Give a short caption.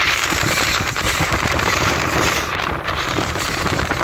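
Wind buffeting and road noise from a moving car running alongside a steam-hauled train.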